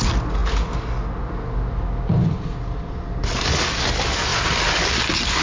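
Handling noise as a steel basin of dried fish and its cloth cover are picked up: cloth rustling, one sharp knock about two seconds in, then a steady rustling hiss over the last couple of seconds.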